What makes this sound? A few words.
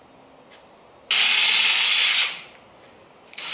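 cordless drill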